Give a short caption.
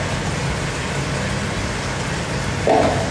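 Food sizzling in a hot wok, an even steady hiss.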